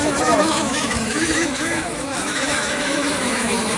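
Gas-powered RC race boats' small two-stroke Zenoah engines buzzing at high revs, their pitch rising and falling as the boats race around the course.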